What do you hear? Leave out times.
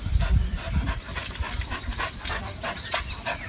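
A dog panting rapidly, a quick run of short breaths.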